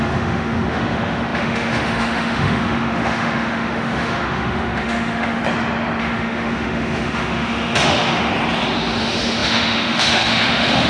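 Ice hockey rink sound during play: a steady arena hum under scraping and clatter on the ice, with two sharp cracks about eight and ten seconds in.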